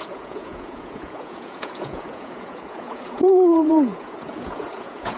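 Steady creek water with a few sharp splashes as a person wades through a shallow, icy creek. About three and a half seconds in, he lets out a long, pained "oooh" that drops in pitch at the end.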